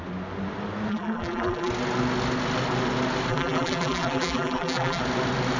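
1971 Galaxy Model 3700 12-inch five-blade box fan coming up to speed on high. The motor hum rises in pitch and the fan grows louder over the first two seconds, then it runs steadily with a rush of air. On high it has a bad vibration.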